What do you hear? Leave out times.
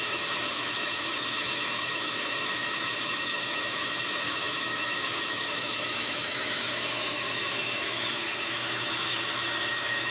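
Brake lathe running steadily, with its twin cutting bits skimming both faces of a spinning brake rotor on fast feed. The sound is a steady whir with a high ringing tone running through it.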